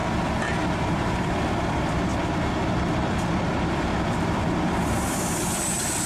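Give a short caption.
Heavy diesel engines of an excavator and a tri-axle dump truck running steadily.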